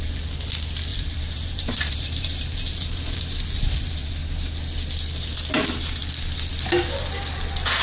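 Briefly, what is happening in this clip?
Meat-stuffed pitas (arayes) sizzling steadily in a ridged grill pan, with a few sharp knocks of a utensil against the pan.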